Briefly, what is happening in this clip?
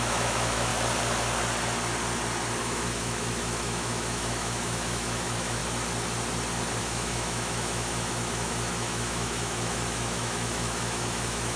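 Tempstar 4-ton heat pump outdoor unit running in heat mode.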